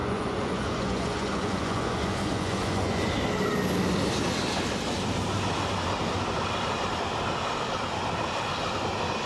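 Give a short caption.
A JR Freight DD200 diesel-electric locomotive passes at speed, hauling a long train of Koki 107 container wagons. The wheels run over the rails with a steady, loud rolling noise as wagon after wagon goes by.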